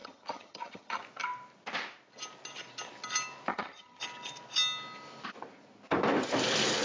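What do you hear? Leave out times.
Water running hard from a kitchen tap into a stainless-steel sink and splashing over a sandblasted aluminium fork yoke as it is rinsed.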